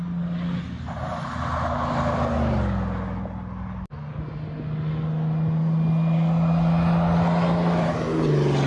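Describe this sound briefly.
A 4th-gen Ram's Cummins inline-six turbo diesel accelerating hard away down the road.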